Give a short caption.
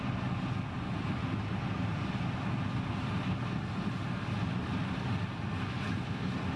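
John Deere 9560STS combine harvesting corn with a tractor and grain cart running alongside: a steady, even machinery drone with a constant engine hum.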